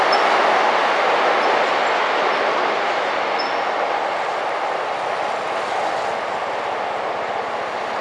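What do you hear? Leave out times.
Electric passenger train running past on the tracks.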